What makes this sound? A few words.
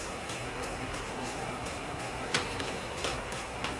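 hand tool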